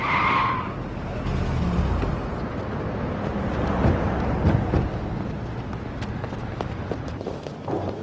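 A car driving past close by, its engine and tyres giving a steady rush for several seconds. A short, high squeal is heard in the first second.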